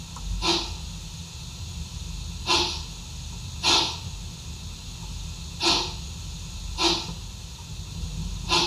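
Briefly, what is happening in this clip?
Sound-equipped Märklin gauge 1 G8.1 model steam locomotive starting off very slowly.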